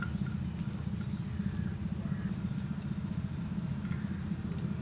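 A steady, low, engine-like rumble, like a motor idling, with a few light clinks of a metal slotted spoon against a plate.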